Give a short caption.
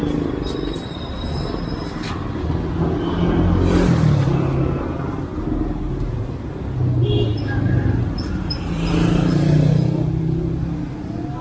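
Street traffic: the engines of passing motorbikes and cars rising and fading, with voices in the background.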